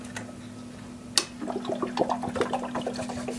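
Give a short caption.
Single-serve coffee maker brewing.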